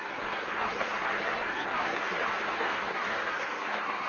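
Large audience applauding, swelling up over the first second and then holding steady.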